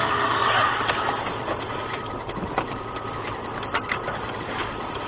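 Steady road and engine noise inside a moving car's cabin, with a few light clicks.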